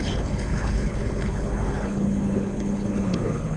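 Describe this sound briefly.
Motorboat engine running steadily across the lake.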